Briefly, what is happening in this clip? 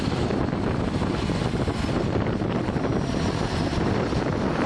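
John Deere 6630 tractor's diesel engine running steadily under load as it pulls a reversible plough, with wind buffeting the microphone.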